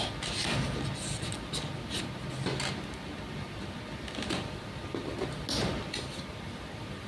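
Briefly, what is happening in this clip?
Paper and card pieces handled and pressed onto a paper plate by fingers.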